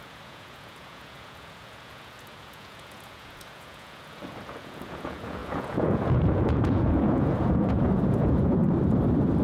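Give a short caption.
Heavy rain hisses steadily throughout.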